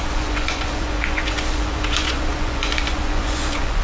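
Computer keyboard typing: about a dozen irregular keystrokes as code is entered, over a faint steady hum.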